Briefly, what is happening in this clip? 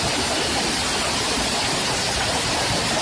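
Heavy hailstorm with rain: hailstones and rain falling in a loud, steady hiss with no let-up.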